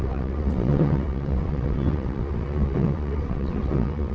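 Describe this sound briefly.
A train running past.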